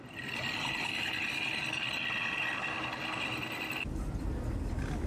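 A car engine running with a steady high-pitched whine for about four seconds, then an abrupt change to a low, even rumble.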